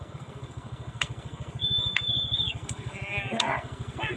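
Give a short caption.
Motorcycle engine idling with a steady fast pulse, while sheep and goats in the surrounding flock bleat several times.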